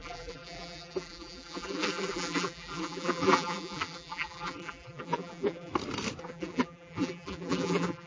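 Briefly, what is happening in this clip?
Irregular rustling and light clicks of a hard plastic toy tank being turned over and handled in the hand close to the microphone.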